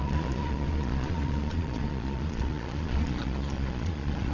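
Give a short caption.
Cabin noise of a Boeing 787-8 airliner slowing on the runway after landing: a loud, steady low rumble with one whine that falls slowly in pitch throughout, the overall level easing off a little.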